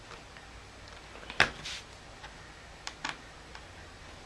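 A few sharp clicks and taps as a small screwdriver and screws work on the white plastic case of a MacBook: one loud click about one and a half seconds in, then a quick pair of clicks about three seconds in.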